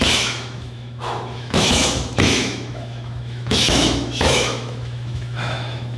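Kickboxing strikes, most likely low kicks, landing in sharp smacks. There are about five hard ones, mostly in pairs about half a second apart, with a steady low hum underneath.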